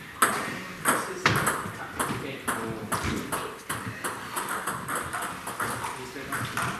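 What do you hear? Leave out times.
Table tennis balls clicking, many irregular hits of ball on bat and table from several tables in play at once.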